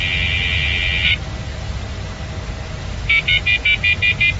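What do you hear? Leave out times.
Internal 2400-baud modem of a Compudyne 3SL/25 laptop dialing out, heard faintly through its speaker.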